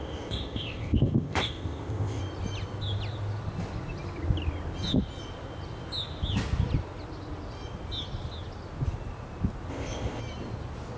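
Several birds chirping outdoors, short high calls repeated throughout, over a faint low hum. A few dull knocks stand out, the loudest about a second in and another near the middle.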